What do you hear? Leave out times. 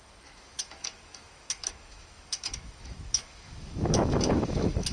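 Hand ratchet clicking in short runs as the caliper bolts are turned in on a Ford Explorer's front brake caliper.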